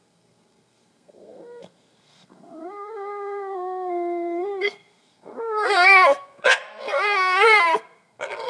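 English bulldog whining to be played with. A short faint whine comes first, then one long steady whine, then two louder whines that waver up and down, with a sharp click between them.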